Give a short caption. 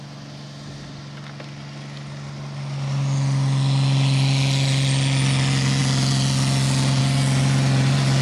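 John Deere 5020 pulling tractor's diesel engine running at a steady low speed.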